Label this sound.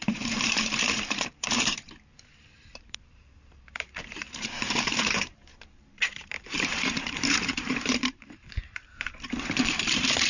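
rummaging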